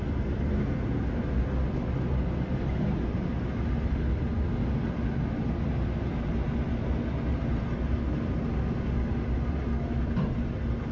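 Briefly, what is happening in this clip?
Diesel being pumped through a filling-station nozzle into a truck's fuel tank.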